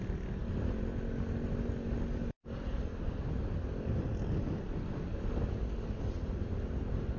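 Honda ADV150 scooter's single-cylinder engine running at a steady cruising speed under heavy wind rumble on the rider's microphone. The sound cuts out for an instant about two and a half seconds in.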